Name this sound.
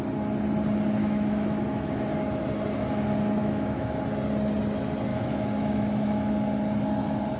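grape harvester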